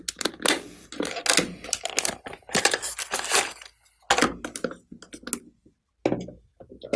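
Hard plastic case being handled and opened: a quick run of clicks, knocks and clatters, with the sharpest snaps about a half and one and a half seconds in, then a lipstick tube being taken out and handled.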